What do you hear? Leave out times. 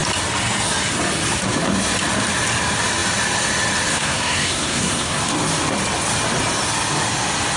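Dry offset plastic-bucket printing machine running: a steady mechanical hiss and whir, with scattered clicks and clacks.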